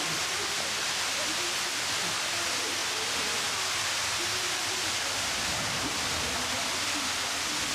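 Steady rushing hiss at an even level, like running water, with faint murmuring voices of onlookers underneath.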